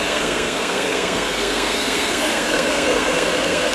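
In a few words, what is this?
hair dryer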